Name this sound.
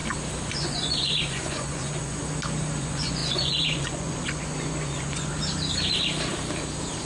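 bird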